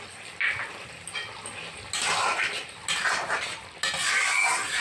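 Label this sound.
stirring pot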